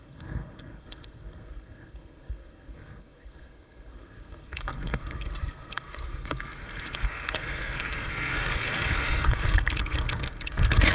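A rider sliding fast over choppy, tracked snow, heard through a GoPro action camera: a steady rushing and scraping sets in about four and a half seconds in after a quiet stretch, with scattered sharp knocks. A burst of loud thumps comes near the end.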